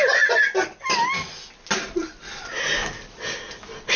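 A domestic cat giving a short, wavering meow about half a second in, after a moment of laughter. A short loud burst of noise comes near the end.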